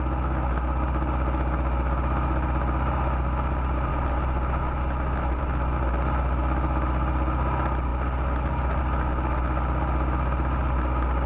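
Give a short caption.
Junior dragster's single-cylinder engine idling steadily, heard close up from a camera mounted on the car.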